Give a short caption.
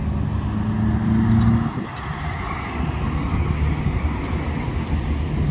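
Road traffic going by.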